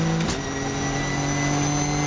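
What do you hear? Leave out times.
Nissan GT-R GT3 race car's twin-turbo V6, heard from the cockpit, pulling hard through the gears. Its note climbs and drops sharply at four quick upshifts.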